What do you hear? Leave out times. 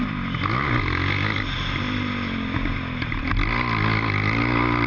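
ATV engine revving and pulling hard, its pitch rising and falling with the throttle, with two brief drops as the throttle is closed. It is heard through a helmet-mounted camera.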